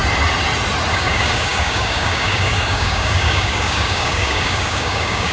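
Double-stack container cars of a Florida East Coast Railway intermodal freight train rolling past. It makes a steady low rumble with continuous wheel-on-rail noise.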